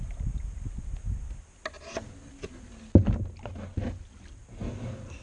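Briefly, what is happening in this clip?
Canoe on the water: paddle and water splashes over a low rumble of wind on the microphone.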